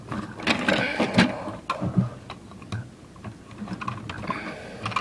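Irregular clicking and rattling of small plastic Lego pieces being handled, thickest in the first couple of seconds, then a few scattered clicks.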